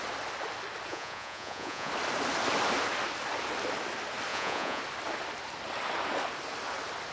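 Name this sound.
ocean waves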